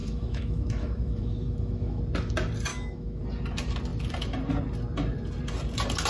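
Kitchen tongs clicking and scraping on a foil-lined baking sheet as broiled fish is lifted onto a plate: scattered light clinks, with a louder cluster about five and a half seconds in.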